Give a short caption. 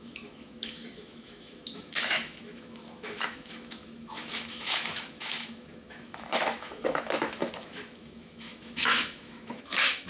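A chef's knife slicing an onion thinly on a wooden cutting board.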